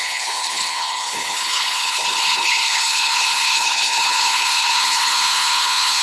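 Small electric motor whining steadily, most likely an electric fishing reel winding line, its pitch creeping slightly upward with small wobbles.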